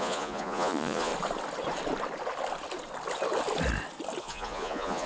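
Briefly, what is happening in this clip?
Continuous, irregular splashing and sloshing of water from someone wading through a shallow marsh.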